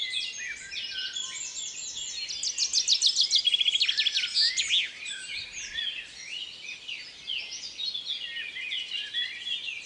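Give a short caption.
Ambience of many songbirds chirping and calling together.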